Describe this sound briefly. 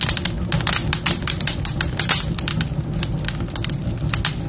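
A large outdoor crowd making a dense, irregular patter of small clicks and rattles that runs on without a break, over a low steady hum.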